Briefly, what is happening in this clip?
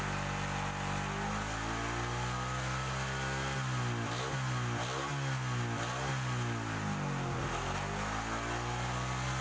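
Suzuki Shogun 125's single-cylinder four-stroke engine running at raised revs to warm up, its speed slowly drifting up and down.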